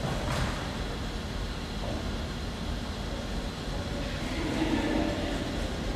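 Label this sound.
rumble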